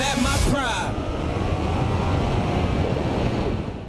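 Motorcycle ridden at speed: a dense rush of wind noise on the microphone over the engine running steadily underneath, fading out near the end.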